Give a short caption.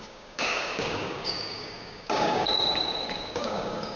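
Badminton rackets striking a shuttlecock in a rally: three sharp hits, each with a ringing ping and a long echo in the hall.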